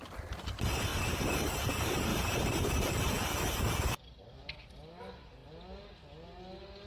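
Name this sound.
bicycle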